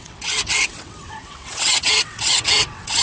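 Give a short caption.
Cordless 21 V electric pruning shears cutting twigs: each cut is a short motor whirr as the blade closes and reopens, repeated in quick succession with a few short pauses.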